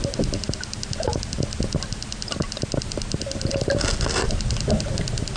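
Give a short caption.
Underwater recording in lake water.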